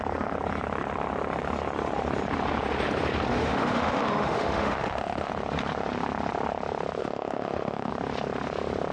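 B-25D Mitchell's two Wright R-2600 Twin Cyclone radial engines and propellers running steadily as the bomber comes in over the runway and rolls out after touchdown.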